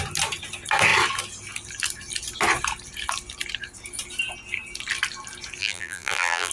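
Large metal spoon stirring chicken pieces, bell pepper and onion in a pot of thin gravy: wet slops and drips with irregular clinks and knocks of the spoon against the pot.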